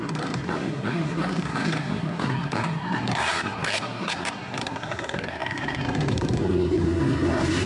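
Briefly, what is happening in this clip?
Motorcycle engines revving, their pitch rising and falling, as riders pull wheelies.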